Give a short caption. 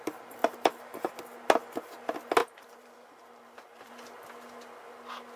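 Hand mixing pie crust dough in a stainless steel bowl.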